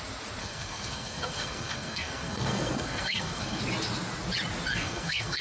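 Cockatiels giving a run of short chirping calls, several in quick succession from about halfway through and the loudest near the end, over a steady hiss.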